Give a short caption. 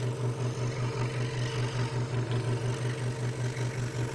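Hegner Multicut 2S scroll saw running steadily with a fast, even pulse from its reciprocating blade, the blade sawing through thin wood to cut out letters. The cutting hiss rises and falls as the board is steered around the letter shapes.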